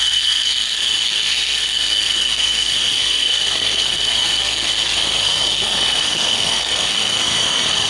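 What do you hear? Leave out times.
Align T-Rex 700E electric RC helicopter in flight, heard from its onboard camera: a steady, high-pitched motor and drivetrain whine with rotor hum.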